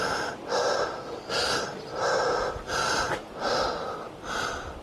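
A hiker breathing hard and rhythmically from the exertion of a steep trail, about seven breaths, one every three-quarters of a second.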